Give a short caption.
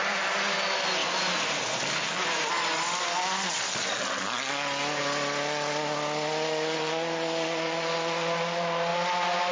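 Hyundai i20 G4 rally car driven hard on gravel: its engine note climbs and drops as it shifts gear.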